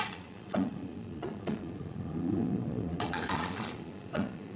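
Metal spoon clinking and scraping against a metal roasting pan while pan juices are spooned out: a handful of sharp, irregular clinks, with a quick run of three a little past the middle.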